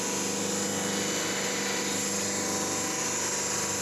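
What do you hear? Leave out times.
Semi-automatic hydraulic single-die paper plate machine running, its electric motor and hydraulic pump giving a steady hum.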